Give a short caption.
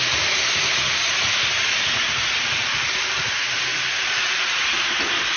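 HO-scale model train, a Lima DSB Class MZ diesel locomotive with passenger coaches, running on the layout track: a steady rushing whirr of motor and wheels on rail with a low hum underneath.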